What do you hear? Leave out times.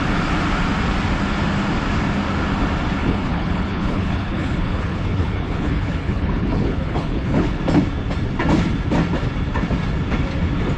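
Passenger train running as it picks up speed, heard from on board.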